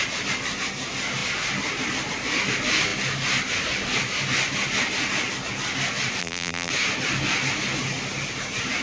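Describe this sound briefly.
Whiteboard duster rubbing back and forth across a whiteboard, erasing marker writing.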